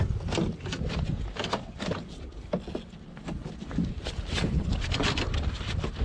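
Wind buffeting the microphone as a low, uneven rumble, with scattered clicks and knocks from handling fishing gear in a kayak. The sound cuts off abruptly near the end.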